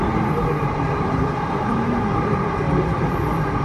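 Delhi Metro train running at speed, heard from inside the carriage: a steady rumble of wheels on rails with a constant whine.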